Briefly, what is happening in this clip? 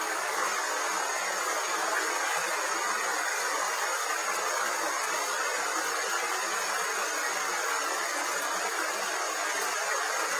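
River water rushing steadily: an even hiss with nothing in the low end and no breaks.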